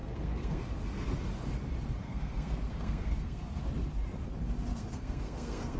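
Boxcars of the Canadian Pacific Holiday Train rolling past at close range: a steady rumble of steel wheels on the rails, with a brief spell of clicking about four and a half seconds in.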